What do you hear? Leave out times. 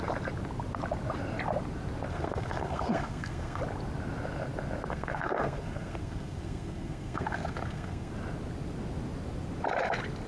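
Scattered short rustles and splashes as a hooked peacock bass is dragged up through waterside weeds and handled.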